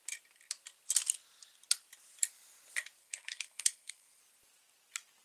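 Irregular small metal clicks and taps from a Remington 1858 New Model Army cap-and-ball revolver and its cylinder being handled, with a pause of about a second near the end.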